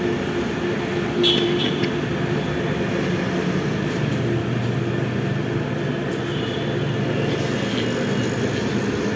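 Steady rumble of street traffic and running engines, with a few light metallic clinks about one and a half seconds in and again near the end.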